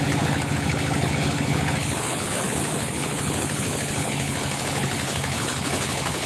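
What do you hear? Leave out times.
Vertical band sawmill running, its blade cutting lengthwise through a log: a loud, steady mechanical noise with a low hum.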